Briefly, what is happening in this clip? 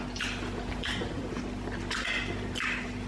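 Wet mouth sounds of eating fried chicken: irregular short smacks and sucks as meat is picked off a chicken bone with the lips and fingers are licked clean.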